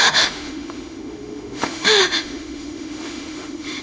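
A person gasping twice, two short sharp breaths about two seconds apart, over a steady low hum.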